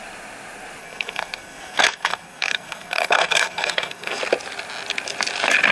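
Hard plastic cases and other junk clattering, knocking and scraping as a hand rummages through a pile. It begins about one and a half seconds in with one sharp knock, then an irregular run of clicks and rattles.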